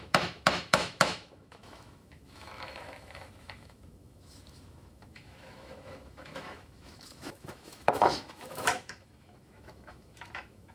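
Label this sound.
hammer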